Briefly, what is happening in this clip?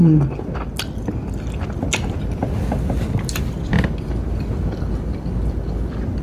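Close-miked eating sounds: wet chewing, lip smacks and small mouth clicks while eating saucy corn on the cob and king crab.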